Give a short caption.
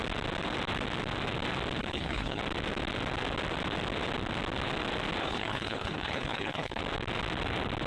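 Sky Surfer RC motor glider in flight, heard through its onboard camera: a steady, loud rush of airflow and motor noise.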